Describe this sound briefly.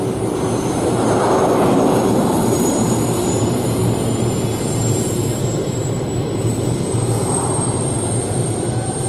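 Hughes 500E helicopter's Allison 250 turboshaft spooling up on the ground with the rotor turning.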